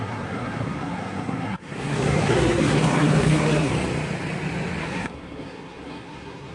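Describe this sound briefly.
Street traffic noise with vehicles passing.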